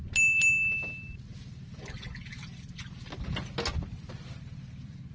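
A sharp, high-pitched tone with a couple of clicks lasts about a second near the start, followed by scattered splashing and water-handling sounds, over a steady low hum.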